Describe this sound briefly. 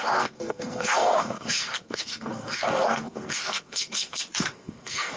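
Rubber squeegee pushing soapy water and foam across a wet rug: a series of short, wet scraping strokes.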